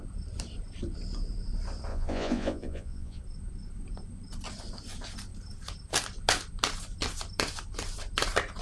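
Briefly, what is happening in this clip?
A deck of oracle cards shuffled by hand.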